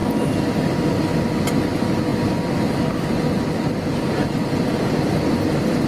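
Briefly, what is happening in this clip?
Steady cabin noise inside an Airbus A320-233 on approach: its IAE V2500 engines and the airflow make an even roar, strongest in the low range.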